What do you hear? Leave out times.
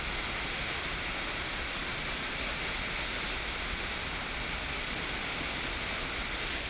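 Floodwater from Shihmen Dam's fully opened floodgates rushing and crashing down below the dam.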